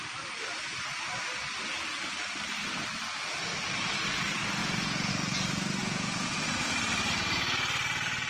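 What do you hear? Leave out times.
Road traffic passing close by.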